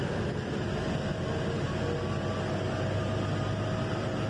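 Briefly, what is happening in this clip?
Valley Metro light-rail car running, heard from inside the car: a steady rumble and hiss.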